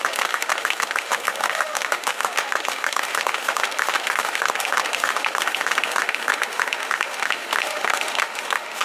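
Spectators applauding, sharp separate claps coming several times a second without a break.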